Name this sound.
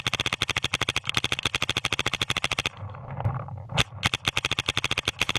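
paintball marker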